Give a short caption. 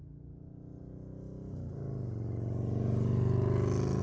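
A motor vehicle engine running.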